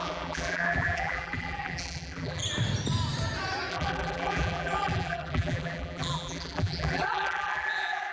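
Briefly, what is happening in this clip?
Basketball game on a hardwood gym floor: a basketball bouncing and dribbling in repeated sharp knocks, sneakers squeaking in short glides, and players' voices calling out, all echoing in the large gym.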